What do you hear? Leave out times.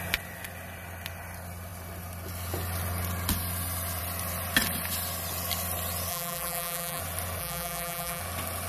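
Eggs, ham and tomatoes sizzling in a small pan on a propane canister stove, over a steady low hum.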